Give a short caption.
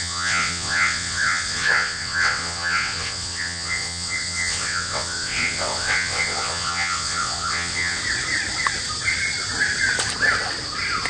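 Birds chirping continuously, with many short calls repeating in quick succession, over a steady high-pitched hum.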